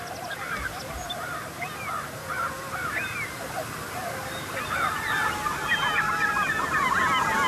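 A crowd of bald eagles calling, many short chattering calls overlapping, growing louder and busier toward the end.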